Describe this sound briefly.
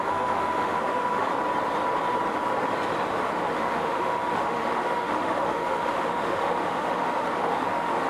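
Running noise of a renewed Keisei 3500-series electric train under way between stations: a steady rush of wheel and rail noise with a steady high whine held throughout.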